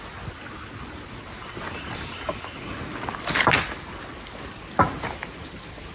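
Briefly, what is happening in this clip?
A few footsteps on a leaf-littered dirt trail.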